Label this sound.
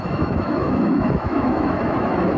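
jet aircraft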